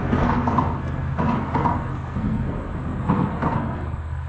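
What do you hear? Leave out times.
Steady low rumble of road traffic, with irregular footsteps crunching through dry brush and litter.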